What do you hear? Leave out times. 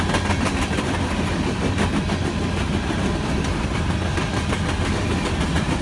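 Empty coal cars of a long freight train rolling past on steel wheels: a steady rumble with rapid clicking as the wheels cross the rail joints.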